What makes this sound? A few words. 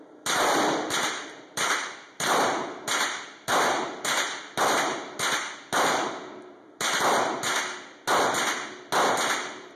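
rifle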